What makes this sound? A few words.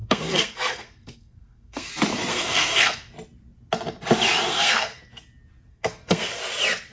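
electric screwdriver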